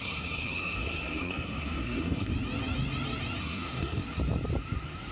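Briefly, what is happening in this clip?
Class 707 electric multiple unit pulling out and moving away: a whine of several high tones from its traction equipment over a low rumble of wheels on rail, with wind buffeting the microphone at times.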